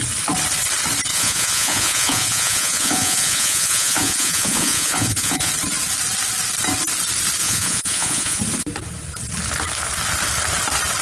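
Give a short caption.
Garlic, onion and tomato sizzling in hot oil in a non-stick frying pan, stirred with a slotted spoon that clicks and scrapes against the pan.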